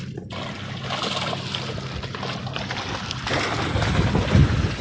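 A boat motor running steadily at a low hum, with water splashing and sloshing around it. About three and a half seconds in, a deeper low rumble grows louder.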